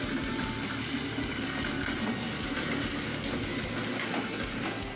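Battery-powered Plarail toy train's small electric motor whirring steadily as the locomotive pulls its wagons around a wooden track, with scattered small clicks from the wheels and couplings.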